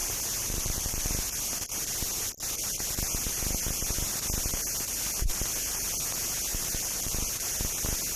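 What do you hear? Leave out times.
Steady hiss and mains hum of a mute film transfer.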